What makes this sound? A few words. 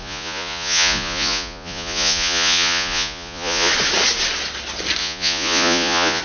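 packaging wrap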